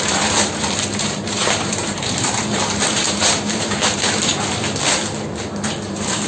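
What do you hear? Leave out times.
Plastic courier mailer bag being pulled open and handled: irregular rustling and crinkling with small sharp crackles.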